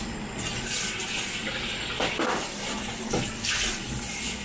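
Kitchen tap running in two short spells, filling a cup with water, with a few knocks of the cup or dishes between them. Tofu cubes sizzle faintly in the wok underneath.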